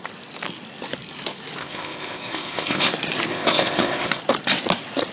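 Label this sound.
bicycle tyres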